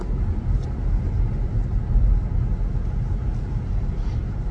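Steady low rumble of road and engine noise from a 2014 Honda CR-V rolling slowly, heard from inside the car.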